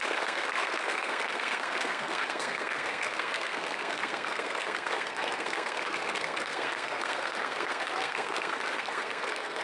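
Large auditorium audience applauding steadily, a standing ovation of many hands clapping at once.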